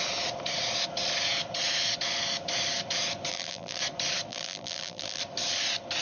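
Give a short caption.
Hobby spray gun spraying thin leather finisher onto leather seats.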